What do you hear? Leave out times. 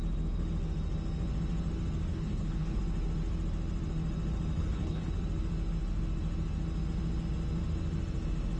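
Helicopter in flight: a steady, loud drone of rotor and engine with a faint high whine, unchanging throughout.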